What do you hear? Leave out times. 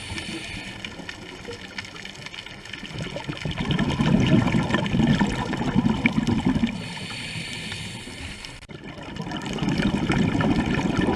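Scuba diver breathing through a regulator underwater.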